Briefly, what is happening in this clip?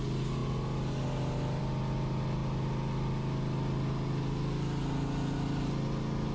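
Supercharged 5.4-litre V8 of a 1999 Mustang GT, heard from inside the cabin.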